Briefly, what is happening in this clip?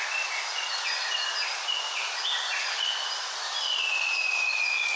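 Wild forest birds calling.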